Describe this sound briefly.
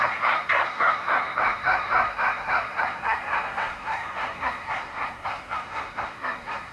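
Steam-locomotive sound from a Wheeltappers LMS Beyer-Garratt sound file on an ESU LokSound 5 decoder, played through the model's small speaker: steady, rapid chuffing with hiss. It fades gradually as the model runs away.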